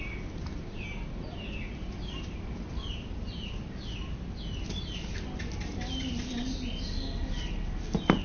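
A bird calling over and over, short falling chirps about twice a second, over faint background noise. A brief sharp sound comes near the end.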